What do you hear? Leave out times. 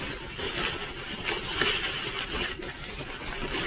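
Rustling and scraping of a quilted fabric duffle bag being handled, with irregular crackles and no break.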